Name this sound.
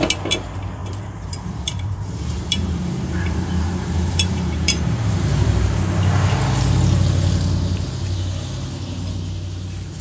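rumble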